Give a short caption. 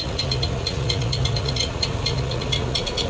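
Tractor engine running a belt-driven pump on a new tubewell.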